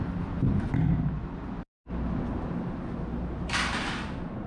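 Handling noise from unpacking a bicycle's shipping carton: two thumps about a second in, then a short rasp of packing material near the end, over a steady low hum. The sound cuts out completely for a moment just before the midpoint.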